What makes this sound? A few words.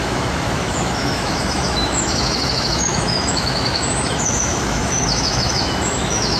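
songbird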